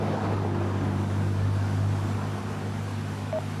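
Steady low mechanical hum under an even rushing noise, as from an engine or machine running nearby. Near the end there is a short beep, the GPS unit's touchscreen tone as a thumb reaches for the screen.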